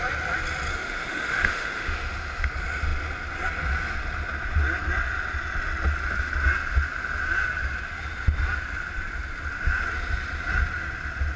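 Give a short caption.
Snowmobile engines droning steadily around a helmet-mounted camera, with wind rumbling on its microphone and faint voices.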